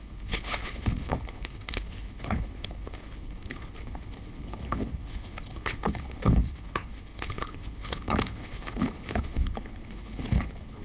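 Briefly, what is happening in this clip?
Dried hearts of Ader gym chalk, molded with water, being crushed and crumbled.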